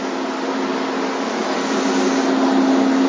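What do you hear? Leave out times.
Compressed-air paint spray gun hissing as it sprays the trim, the spray stopping and starting several times, over a steady low hum.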